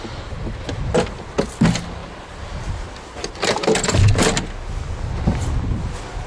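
A few sharp clicks and knocks, then a burst of metallic clatter with a dull thump about three and a half seconds in, from gear being handled in the open side storage compartment of an all-terrain vehicle.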